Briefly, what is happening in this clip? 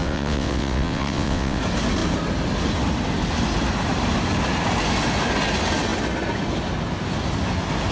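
Freight train of covered grain hopper cars rolling past close by: a loud, steady rumble of steel wheels on the rails.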